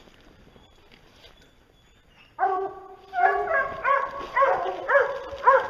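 A hunting hound baying: one long drawn-out bawl about two seconds in, then a run of short barks about two a second.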